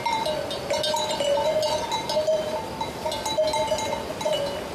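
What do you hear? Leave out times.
Sheep bells ringing and clinking on and on as the flock moves.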